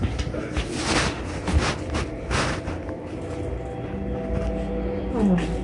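Brief rustling of a gift-wrapped box being picked up and handled, twice, about a second and two and a half seconds in.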